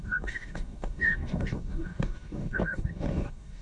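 Low rumble of wind and handling on a handheld action camera's microphone while walking, with a few light knocks and about six short, high chirps scattered through.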